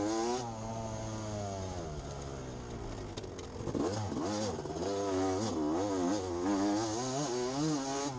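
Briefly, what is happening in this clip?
Suzuki RM 250 single-cylinder two-stroke motocross engine revving hard and dropping off again and again, its pitch climbing through each gear and falling when the throttle is shut, with several sudden cut-offs.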